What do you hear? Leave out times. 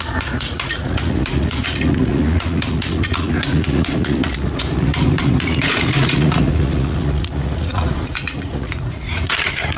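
A small hammer tapping and splitting layered slabs of roasted multani mitti (fuller's earth clay), giving a fast, uneven run of crisp clicks and crackles as the thin layers flake apart.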